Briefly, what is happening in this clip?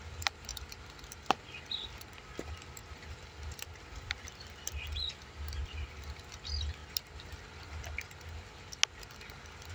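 Outdoor ambience: a low, uneven rumble on the microphone.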